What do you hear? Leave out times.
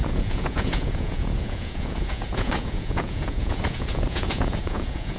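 Passenger coaches of a locomotive-hauled train running at speed, the wheels clacking over rail joints again and again over a steady rumble, heard through an open carriage window.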